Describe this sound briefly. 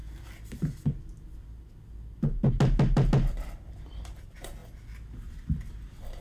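A cardboard trading-card hobby box being opened and handled: scattered knocks and scrapes of the box, its foam insert and a paper sheet.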